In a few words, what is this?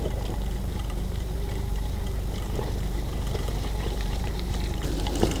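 rain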